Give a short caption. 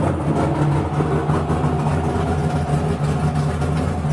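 A drift car's engine idling steadily at an even, unchanging note.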